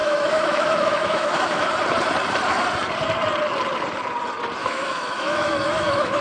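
Sur-Ron electric dirt bike's electric drive whining while riding, its pitch wavering up and down as the speed changes, over a steady rushing noise from the tyres on loose dirt.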